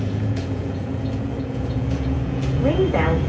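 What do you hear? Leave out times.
Inside a city bus on the move.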